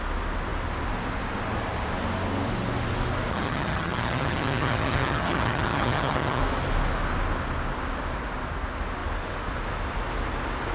cologne, am weltstadthaus, nord süd fahrt einfahrt
einfahrt zur nord - süd fahrt, nachmittags
verkehrsintervall das resonieren der tunnelstrecke
soundmap nrw: social ambiences - topograühic field recordings